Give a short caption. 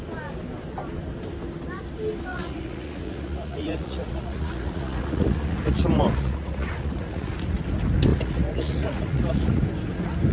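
Loud outdoor airport apron noise with wind on the microphone and footsteps on the boarding stairs, scattered with sharp clicks and knocks.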